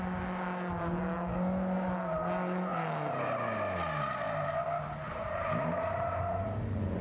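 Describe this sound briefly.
Drift car's engine revving up and down over and over as the car is slid through a cone course.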